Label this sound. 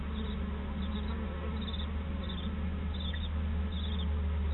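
hum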